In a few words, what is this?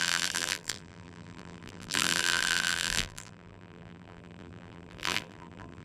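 impact driver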